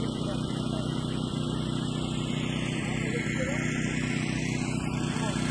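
A motor engine running steadily at a constant speed, a continuous even hum, with people talking in the background.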